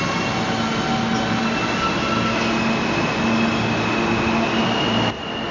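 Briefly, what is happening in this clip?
R160 New York subway train pulling out of the station and running off into the tunnel: a steady electric hum and the rumble of the cars.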